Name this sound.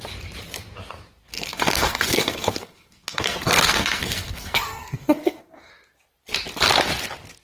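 plastic bottle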